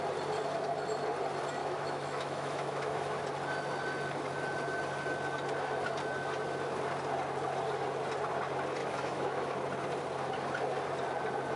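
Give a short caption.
Miniature railway locomotive hauling its train at a steady pace: a constant motor drone with the rumble and rattle of wheels on the track.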